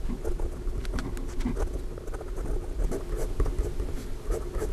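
Hero 565 fountain pen's medium steel hooded nib writing on Clairefontaine 90 gsm paper: a run of short, irregular scratches as letters are formed. It is a smooth nib with just a hint of feedback. A faint steady hum sits underneath.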